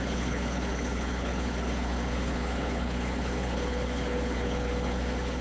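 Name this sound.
tractor engine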